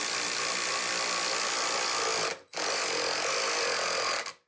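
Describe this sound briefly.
DeWalt DCF885 brushed 20V impact driver hammering a long lag bolt into wood, very loud. It runs in three bursts.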